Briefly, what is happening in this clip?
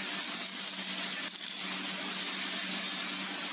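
A few light metal clinks as galvanized steel frame tubes and brackets are handled and fitted together by hand. Under them runs a steady hiss with a low hum.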